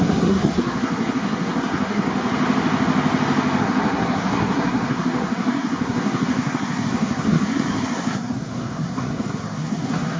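A motor engine idling: a steady low hum with a regular pulse, getting quieter near the end.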